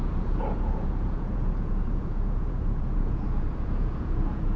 starlings on the harbour light ... xlr sass to zoom h5 ... bird calls from ... lesser black-backed gull ... herring gull ... grey heron ... wren ... ostercatcher ... harbour noises and a conversation about a walrus ...